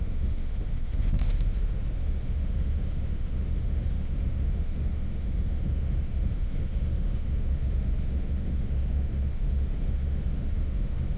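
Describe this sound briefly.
Steady low rumble of a car driving at highway speed, heard from inside the cabin: road and engine noise.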